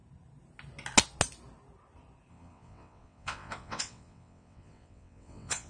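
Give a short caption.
Sharp clicks and clinks of small metal parts being handled: the metal frame of a pair of Oakley X-Metal sunglasses and a small nose-bridge piece tapping together.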